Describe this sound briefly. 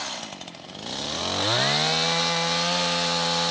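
Two-stroke chainsaw bucking a downed locust log into fence posts.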